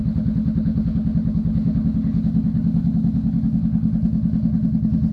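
Honda Rebel 500's parallel-twin engine idling steadily through freshly fitted Von and Hans aftermarket mufflers, a fast, even exhaust pulse with no revving.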